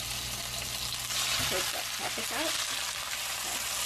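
Raw ground pork and garlic sizzling in a hot frying pan as the meat goes in and is stirred with a metal spoon. The sizzle is steady, growing louder about one and a half seconds in.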